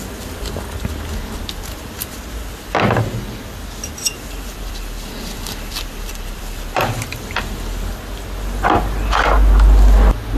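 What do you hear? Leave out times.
Small metal revolver parts clinking and scraping in a dish as they are scrubbed with a brush, a quick run of ringing clinks.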